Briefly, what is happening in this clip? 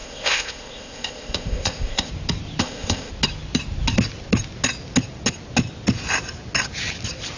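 Metal spade blade scraping and chopping into dry, sandy soil in rapid repeated strokes.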